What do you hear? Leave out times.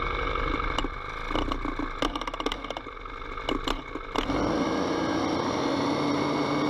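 Small petrol engine of a powered rotary bristle brush being started.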